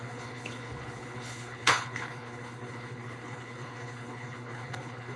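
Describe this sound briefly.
Steady electric hum of a bathroom ventilation fan.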